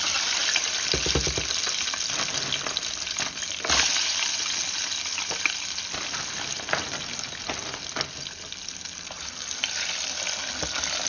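French fries sizzling and crackling in hot oil in a small electric deep fryer, stirred with a plastic slotted spoon. The sizzle jumps up sharply at the start and holds steady, with a brief louder flare about three and a half seconds in.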